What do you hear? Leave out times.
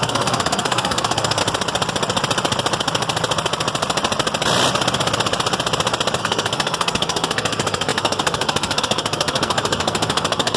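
1918 Gnome rotary aircraft engine running on a test stand, its propeller turning, with a rapid staccato firing.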